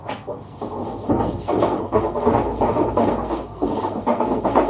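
A whiteboard being wiped clean of marker writing, in a rapid run of rubbing strokes that starts about a second in.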